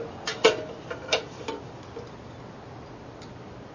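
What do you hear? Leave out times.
Small, sharp clicks and light metallic taps from hand tools and a metal lantern being handled while a wire's shield is split. The clicks are irregular.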